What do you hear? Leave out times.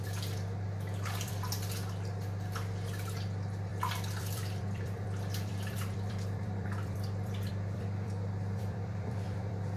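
Rice being washed by hand in a glass bowl of water.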